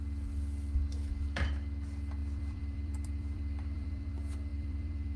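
Room tone: a steady low hum with a few faint clicks and one brief soft sound about one and a half seconds in.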